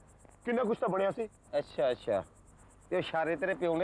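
Crickets chirping in a steady high-pitched pulse, about five chirps a second, under men's conversation in Punjabi.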